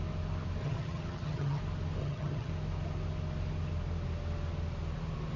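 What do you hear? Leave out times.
Boat engine running steadily, a constant deep hum.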